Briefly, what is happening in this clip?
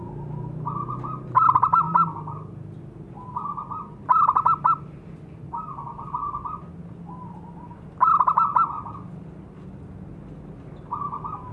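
Zebra dove (perkutut) cooing.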